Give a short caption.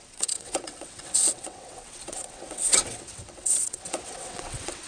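Small clicks and rustles of a wire harness being handled.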